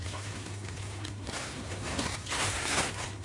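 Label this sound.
plastic wrapping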